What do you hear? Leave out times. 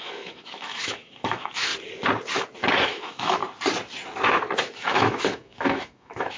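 Pages of a thick textbook being turned by hand one after another: a quick, irregular run of short papery swishes and rustles.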